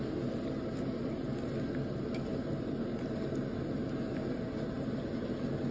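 Steady mechanical hum with a rushing, whirring noise, low-pitched and unchanging.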